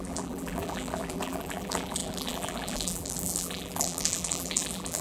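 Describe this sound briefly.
Water trickling and gurgling through a funnel and hose into a beauty machine's water tank.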